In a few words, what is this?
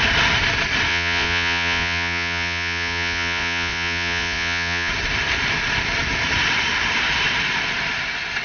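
kart engine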